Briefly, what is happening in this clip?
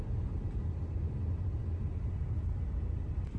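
Car driving along, a steady low road rumble.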